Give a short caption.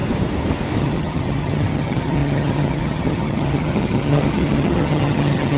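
On-board sound of a Kawasaki Ninja H2 SX, its supercharged inline-four running steadily at highway cruising speed under heavy wind noise on the microphone from a gusty crosswind.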